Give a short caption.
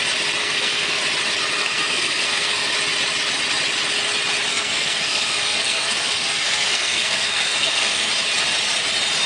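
Band sawmill running and cutting lengthwise through an old trembesi (rain tree) log: a steady machine drone with the blade's hiss in the wood.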